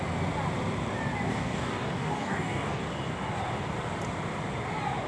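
Busy street traffic dominated by motor scooters idling and moving past close by, a continuous engine hum, with indistinct voices of people nearby.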